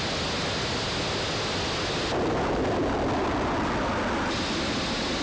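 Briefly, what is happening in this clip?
ULA Atlas V rocket lifting off at close range: the RD-180 main engine and solid rocket boosters make a dense, distorted rumble at full level.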